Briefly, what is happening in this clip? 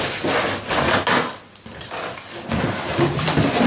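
Cardboard shipping box being opened and unpacked by hand: flaps scraping and knocking, and the contents rustling in irregular bursts.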